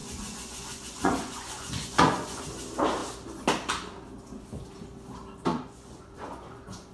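Kitchenware being handled and set down: about five separate knocks and clatters spread over a few seconds, over a faint steady hum.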